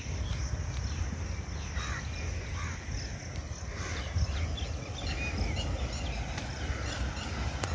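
Birds calling in short, repeated calls, most of them in the first half, over a low steady rumble.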